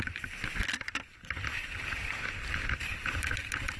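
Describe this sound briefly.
Skis scraping and sliding over snow on a downhill run, a steady rasping hiss broken by many sharp clicks and knocks.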